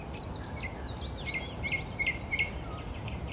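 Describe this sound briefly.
Several songbirds singing in spring woodland. Phrases of rapid repeated notes come and go over a steady low background noise.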